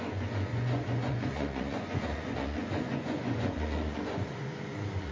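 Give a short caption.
A Novalight Divine 1200 HMI mirror effect running, with the steady hum of its cooling fans and motors.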